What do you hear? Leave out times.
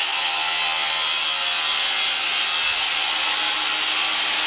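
Workshop power tool running: a steady high-pitched grinding hiss with a faint wavering whine.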